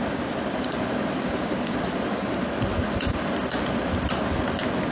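Scattered sharp clicks of a computer keyboard and mouse, including mouse-wheel scrolling, over a steady background hiss.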